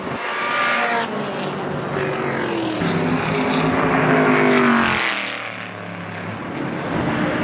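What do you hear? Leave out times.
Race cars running past at speed, their engines revving up through the gears in repeated rising sweeps, with long rising and falling changes in pitch as cars approach and pass.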